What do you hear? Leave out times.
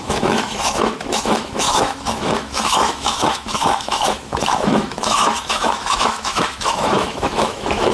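Mouthfuls of soft freezer frost crunching and crackling as they are bitten and chewed, in rapid crisp crunches throughout, with gloved hands scraping and gathering frost from the chest freezer.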